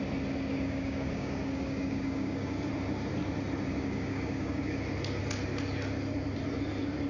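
Straw briquetting line running: a steady machine drone with a strong low hum. A few light clicks come about five and a half seconds in.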